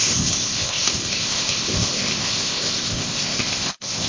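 Chicken fillet sizzling steadily as it shallow-fries in hot oil in a nonstick wok, with a light knock right at the start. The sizzle breaks off for an instant near the end.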